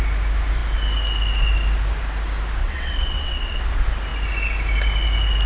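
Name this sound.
bird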